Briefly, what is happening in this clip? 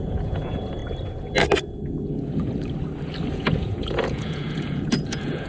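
Water sloshing and lapping against a kayak hull under a steady low rumble of wind and water noise.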